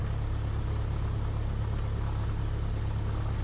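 Cessna 172's piston engine and propeller running steadily at low power while taxiing, heard from inside the cockpit as a loud, even drone.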